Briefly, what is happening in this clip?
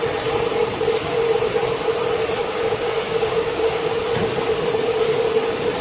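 Large horizontal band sawmill running, its blade cutting lengthwise through a wood slab on the carriage.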